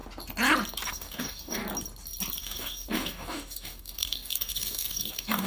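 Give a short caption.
Small Pomeranian–Chihuahua mix dog making short, scattered vocal sounds among light taps and scuffles as it plays.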